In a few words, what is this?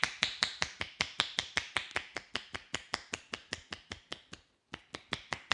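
head massage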